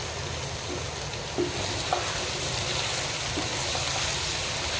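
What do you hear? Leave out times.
Onion-tomato masala sizzling in oil in a wok, a steady frying hiss, with cut okra tipped in and stirred with a spatula. A few sharp knocks of utensil on the pan.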